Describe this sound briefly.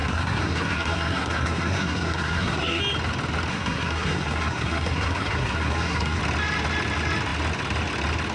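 Sonalika DI 750 tractor's diesel engine running steadily at idle, driving the hydraulic tipper as the trolley unloads soil and is lowered.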